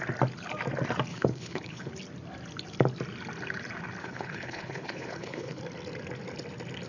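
Water trickling and sloshing as a small terracotta bowl is rinsed by hand, with a few sharp knocks, the loudest about three seconds in.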